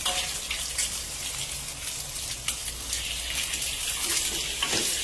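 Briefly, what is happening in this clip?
Eggs frying in hot oil in a steel wok.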